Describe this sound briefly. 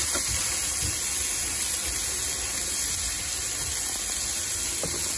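Diced vegetables sizzling steadily as they fry in a Ridgemonkey pan, with a wooden spoon stirring them and scraping the pan now and then.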